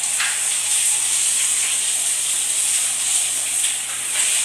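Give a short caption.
Shower water running in a steady hiss, with faint scratchy scrubbing of a toothbrush over it.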